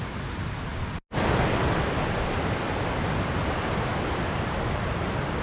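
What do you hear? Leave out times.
Steady rushing noise with no rhythm or tone.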